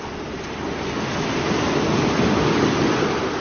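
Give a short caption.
Waves breaking and washing up on a beach.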